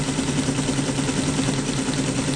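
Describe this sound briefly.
Teletype Model 33 ASR running a punched paper tape through its reader and printing from it: a rapid, even mechanical clatter over the steady hum of its motor.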